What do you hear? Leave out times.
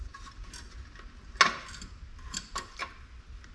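Scattered light metallic clicks and clanks as hands and a hand tool work the steel frame of a stock Jeep TJ seat base, stripping off its release cables and fittings.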